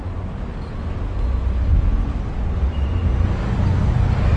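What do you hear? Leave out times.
Steady noisy rumble.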